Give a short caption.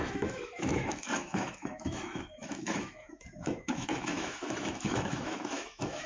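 Cardboard box being opened by hand: irregular rustling and scraping of cardboard as the flaps are pulled back.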